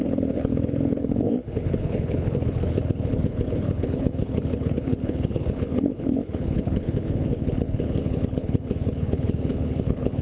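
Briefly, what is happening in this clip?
Off-road enduro motorcycle engine running as the bike is ridden, its pitch rising and falling with the throttle and with brief dips now and then.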